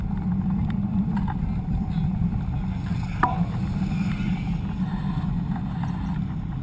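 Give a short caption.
Steady low rumble of wind over a GoPro action camera's microphone and tyre noise from a mountain bike rolling on pavement.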